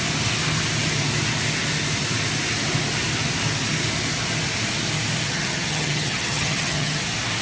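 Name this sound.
hiss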